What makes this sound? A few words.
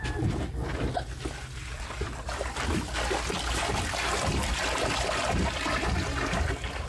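pouring water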